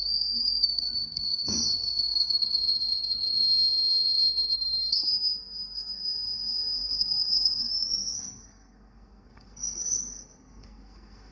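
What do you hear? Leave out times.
Public-address feedback from the lectern microphone: a loud, continuous high-pitched whistle.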